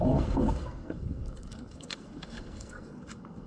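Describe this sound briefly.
Close handling noises as a bass is unhooked in a landing net.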